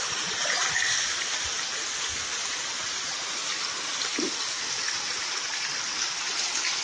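Waterfalls running down basalt rock, heard faintly as a steady, even rush of water.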